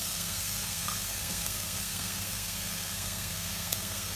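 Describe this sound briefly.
Diced onion, courgette and mushrooms frying in a hot non-stick pan, a steady gentle sizzle over a low steady hum.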